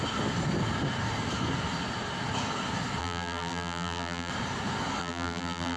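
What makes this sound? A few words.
freight train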